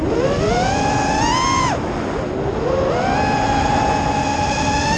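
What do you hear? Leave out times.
FPV racing quadcopter's brushless motors and propellers whining, the pitch rising and falling with throttle changes.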